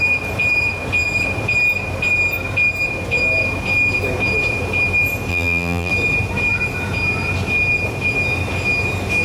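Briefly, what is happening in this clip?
Boeing 747-400 under tow on the airport ramp: a steady high-pitched whine over a low rumble.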